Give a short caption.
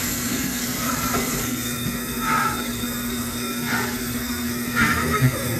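Steady whir and hum of an indoor bike trainer being pedalled.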